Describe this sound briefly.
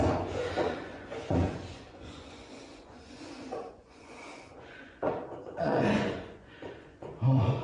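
Irregular knocks, bumps and rubbing from a metal stepladder and the wooden board on top of it as a man's body shifts and turns around it, with a few hard breaths among them.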